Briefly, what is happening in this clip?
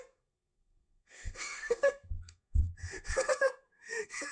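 A person laughing in high-pitched bursts, about five of them, with short silent gaps between.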